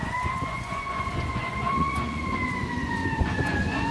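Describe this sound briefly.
Fire engine siren wailing.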